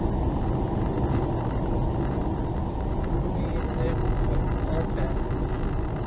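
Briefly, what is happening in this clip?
Steady, muffled road rumble of a car driving along a highway, heard from inside the cabin: tyres and engine.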